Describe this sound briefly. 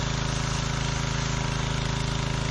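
Gas-engine pressure washer running steadily at close range while its wand sprays water, the engine's even hum over a hiss of spray.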